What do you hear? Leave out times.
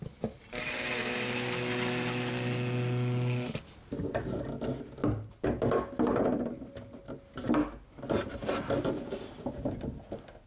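Makita cordless drill driving screws to fix shelf brackets to a wall board: three runs of the motor, the later two louder, with its pitch falling as each screw tightens. Between the runs come knocks and clicks of the brackets, screws and tool being handled.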